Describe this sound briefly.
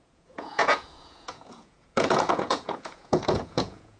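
Metal tools and mounting hardware handled and set down on a plastic kayak deck: scattered clinks and knocks.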